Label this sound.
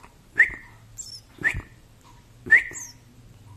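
sparrow chick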